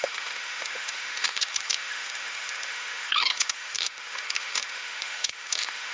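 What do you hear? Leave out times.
Fast-forwarded sound of brown packing tape being pulled, torn and pressed down: many quick sharp crackles and ticks over a faint steady high tone.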